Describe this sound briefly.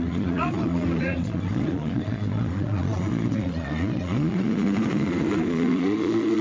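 Mud bog trucks' big engines at full throttle, revving up and falling away several times as they power through the mud pit.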